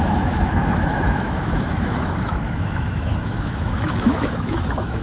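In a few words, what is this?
lapping water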